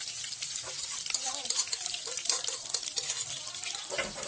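Vietnamese spring rolls frying in hot oil in a pan: a steady crackling sizzle with light clicks as chopsticks turn them. A dull low knock comes near the end.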